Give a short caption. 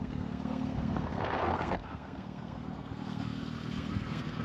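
Small motorcycle engine running steadily at road speed, with wind buffeting the microphone in a few louder gusts.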